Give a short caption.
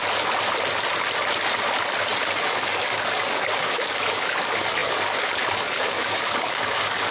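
Shallow stream flowing over river stones, a steady, unbroken babble and trickle of water.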